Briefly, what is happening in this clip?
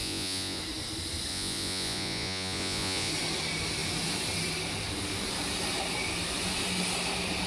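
JR East E235 series 1000 electric train pulling out of the station: the motor whine rises in pitch early on over the steady noise of the wheels on the rails.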